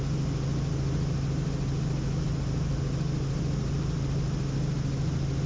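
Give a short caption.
Helicopter in flight: a loud, steady drone of engine and rotor noise with a strong low hum that holds constant throughout.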